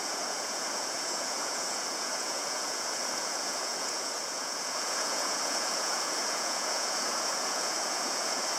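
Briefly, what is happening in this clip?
Shallow woodland stream rushing over stones, a steady rush of water.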